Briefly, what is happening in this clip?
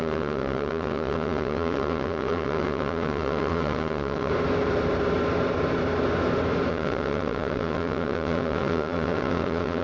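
Suzuki Baleno driving at around 90 to 100 km/h, heard from inside the cabin: a steady engine drone with a few held tones over road and wind noise.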